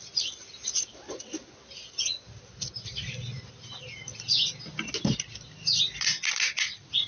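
Fresh banana leaf rustling and crackling as it is folded and pressed by hand, a run of sharp crisp crackles with a louder cluster near the end.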